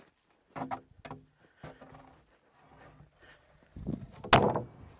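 Knocks and thumps of heavy wooden planks being handled on a plank floor, with one sharp, loud bang about four and a half seconds in.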